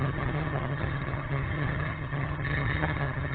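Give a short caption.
Ducati 959 Panigale's Superquadro V-twin engine running under way, mixed with wind and road noise, as picked up by a camera mounted on the bike.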